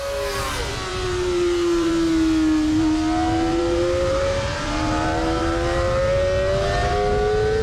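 Kawasaki Ninja ZX-25R's 250 cc inline-four engine revving and held high, its pitch dipping a little, then climbing slowly and steadily over several seconds, over a rough low rumble.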